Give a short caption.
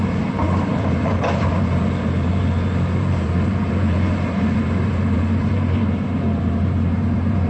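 Hydraulic excavator's diesel engine running steadily as it demolishes a house.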